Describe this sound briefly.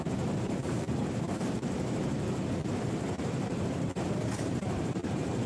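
Steady low rumble and hiss of a metro station platform, with no distinct event standing out.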